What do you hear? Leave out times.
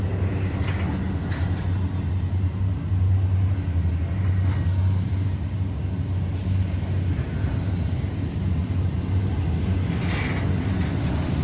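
Double-stack intermodal well cars rolling past close by: a loud, steady rumble and rattle of steel wheels on the rails.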